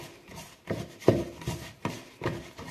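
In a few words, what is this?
dough beating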